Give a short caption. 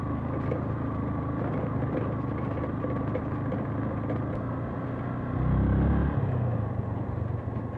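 Motorcycle engine running at a steady pace while riding, with a few faint clicks from the road.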